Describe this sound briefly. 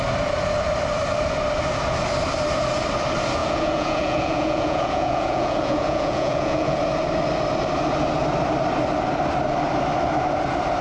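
Inside a Singapore MRT train running between stations: a steady rumble of wheels and running gear with a motor whine.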